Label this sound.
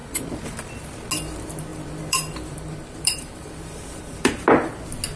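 spoon and bowl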